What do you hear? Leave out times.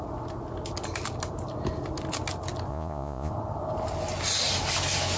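Scattered light clicks and handling noise from the underwater fishing camera's monitor case as its buttons are pressed, over a steady low hum.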